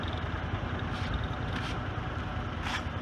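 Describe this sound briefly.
Forklift engine idling steadily.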